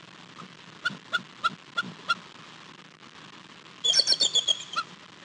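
Bald eagle calling: a run of five short, evenly spaced high notes, about three a second, then a louder, rapid chattering burst lasting about a second near the end.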